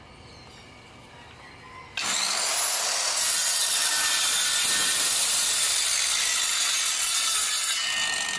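Handheld circular saw switching on suddenly about two seconds in and cutting steadily through plywood, then dropping slightly in the last second or so.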